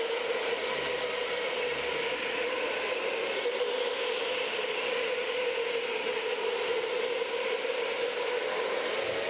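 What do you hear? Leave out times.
Go-kart engines running around an indoor track, a whine whose pitch rises and falls as the karts accelerate and slow for the corners.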